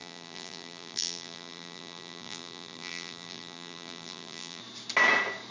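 Kitchenware clatter: a short sharp click about a second in, then a loud clank near the end that rings on briefly before fading.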